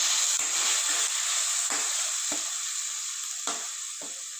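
Onion paste and cumin seeds sizzling as they fry in hot oil in a kadai, stirred with a wooden spatula that scrapes and knocks against the pan a few times, most sharply about three and a half seconds in. The sizzle slowly dies down.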